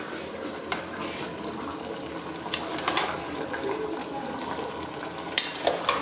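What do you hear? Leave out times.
Wet washed rice being spooned onto the meat and vegetables in a metal pot for plov, with several short scrapes and taps of the spoon against the pot and bowl, over a steady sizzle from the simmering meat base underneath.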